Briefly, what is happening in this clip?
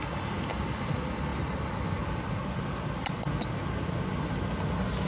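Steady outdoor background noise with a low rumble.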